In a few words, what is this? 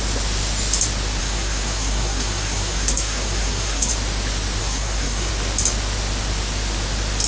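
computer mouse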